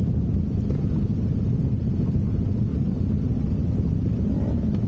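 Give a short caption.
Steady low rumble of a large crowd of motorcycles idling together.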